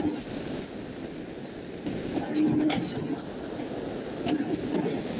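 Pen strokes on a tablet screen while handwriting: scattered short taps and scratches over a faint steady background hiss.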